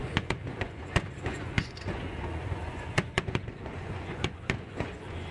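Aerial firework shells bursting: a dozen or so sharp bangs at irregular intervals, some in quick pairs, over a steady background of noise.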